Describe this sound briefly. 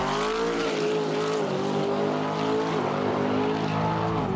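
Drag-racing truck's engine run hard, its pitch climbing and dropping.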